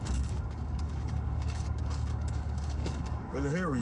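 Car cabin rumble from the engine and road, steady and low, with a few faint ticks. A short vocal call rises and falls near the end.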